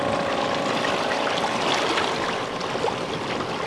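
Water rushing and splashing against the hull of an inflatable dinghy underway, with wind on the microphone.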